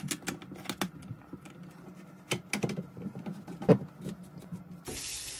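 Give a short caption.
Light clicks and knocks of a plastic faucet wrench and hand-tightened fittings on a bathroom faucet's supply lines and mounting nut under the sink, irregular and scattered.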